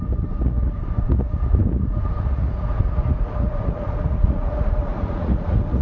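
New Jersey Transit electric commuter train pulling away along the track, a steady rumble with a steady electrical whine over it, and wind buffeting the microphone.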